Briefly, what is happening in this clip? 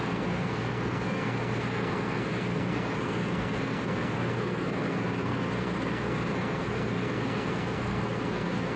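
Loud, steady machinery drone of a ship's engine room: a constant hum of several low tones under an even hiss, unchanging throughout.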